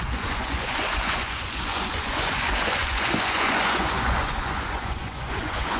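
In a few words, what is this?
waves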